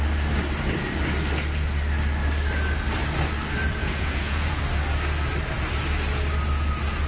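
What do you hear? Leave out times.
Taksaka express passenger coaches rolling past at close range as the train pulls out, wheels clattering over the rail joints with many irregular clicks.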